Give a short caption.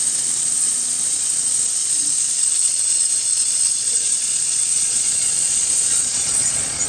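Wood-Mizer LT15 band sawmill's blade cutting through a red oak log with a steady high hiss over its running engine.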